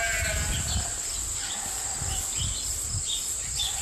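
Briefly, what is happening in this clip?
Sheep bleating now and then, several long wavering bleats with pauses between.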